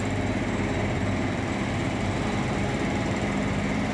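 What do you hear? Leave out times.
Large crawler excavator's diesel engine running with a steady hum.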